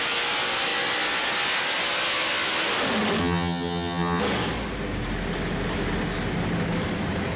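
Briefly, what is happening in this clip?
Racing V8 pulling-truck engine running on an engine dyno.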